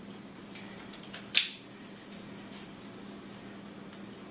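A few light plastic clicks, one sharp and loud about one and a half seconds in, as a vacuum's flexible extension hose attachment is handled. Under them runs a steady low hum of room noise.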